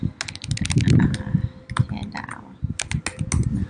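Typing on a computer keyboard: a quick run of keystrokes in the first second, then scattered key clicks, as a method name is typed into a code editor.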